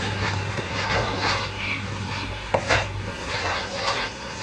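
Wooden spatula stirring and scraping a thick chili-butter paste around a nonstick frying pan, in irregular short strokes.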